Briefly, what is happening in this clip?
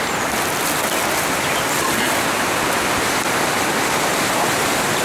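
Steady outdoor hiss of dry scrub-forest ambience, with a few faint high chirps and occasional soft rustles.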